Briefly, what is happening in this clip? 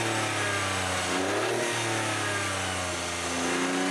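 2014 Mini One's 1.2-litre turbocharged three-cylinder engine free-revving while stationary, heard at the exhaust tailpipe.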